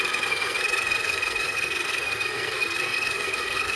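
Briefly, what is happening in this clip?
Breville BCG800 burr coffee grinder running through a full automatic dose, grinding coffee beans straight into a portafilter. Its motor gives a steady whine with a high tone that holds one pitch throughout.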